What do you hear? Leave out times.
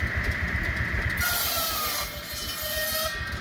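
A steam engine runs a belt-driven circular saw, with a low engine beat under a steady high whine from the spinning blade.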